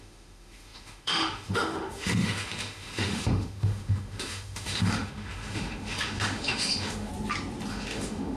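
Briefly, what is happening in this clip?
Rubber boots stamping on and squashing food on a wet tub floor, with wet squelches, splats and the soles scuffing. The sound comes in two bouts.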